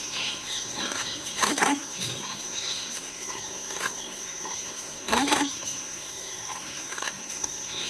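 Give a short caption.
Forest ambience.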